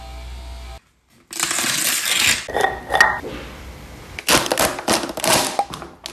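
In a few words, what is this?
hair dryer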